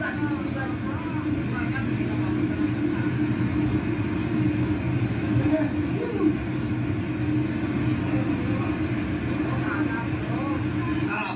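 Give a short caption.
Steady, loud rumbling rush of fast-flowing floodwater, with people's voices faintly underneath.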